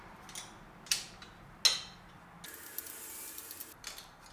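Hand tools working on an outboard motor's shift linkage: two sharp metal clinks less than a second apart, then a brief scrape and a few small ticks.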